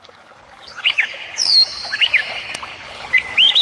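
Birds chirping: short sweeping calls that begin about a second in and come every half second or so, some drawn out into held high notes, over a faint hiss.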